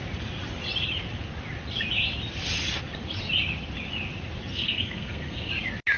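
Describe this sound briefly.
Birds chirping and calling in woodland, short scattered chirps through most of the stretch.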